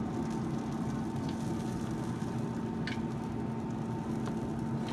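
Chicken and vegetable kabobs sizzling on the hot grate of a running pellet grill, over the grill's steady fan hum. A few light metal clicks from tongs come about one and a half, three and five seconds in.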